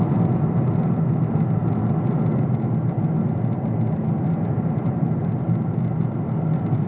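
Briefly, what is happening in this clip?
Steady cabin noise of a Boeing 777-200ER at cruise heard from a window seat: an even, low rush of airflow and its GE90 jet engines.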